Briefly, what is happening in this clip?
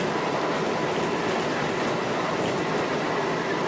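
Kintetsu 1259 series electric train (set 1268F, Hitachi GTO-VVVF) running between stations at a steady pace: wheel and rail noise with a faint steady whine.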